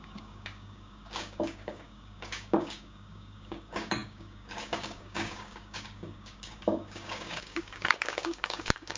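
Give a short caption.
Groceries being unpacked from a shopping bag: rustling of the bag and plastic packaging.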